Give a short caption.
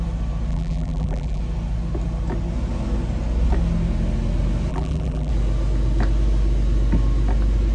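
Hand pump working gear lube up a hose into the lower unit of a Mercury four-stroke outboard, with faint clicks of the pump strokes.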